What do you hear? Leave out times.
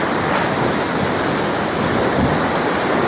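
The Severn Bore tidal wave passing: a steady rush of breaking and churning river water, with wind on the microphone.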